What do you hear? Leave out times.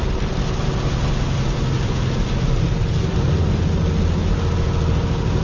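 Peterbilt 579 semi truck on the road, heard from inside the cab: a steady low engine drone and road noise.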